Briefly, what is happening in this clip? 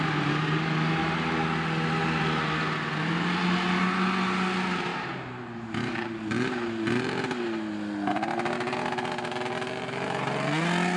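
ATV fitted with a 440cc two-stroke snowmobile engine, ridden hard.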